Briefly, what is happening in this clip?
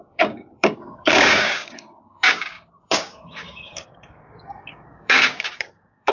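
Workshop tool and metal-part sounds while a Honda Vision 110 scooter's clutch side is being taken apart.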